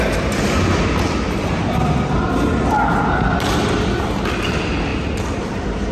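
Badminton rally: sharp racket strikes on a shuttlecock, the sharpest about three seconds in, over the voices of players.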